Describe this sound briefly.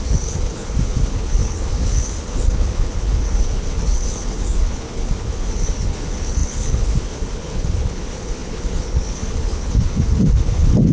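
Low rumble of the Beatenberg funicular car rolling slowly along its track into the station.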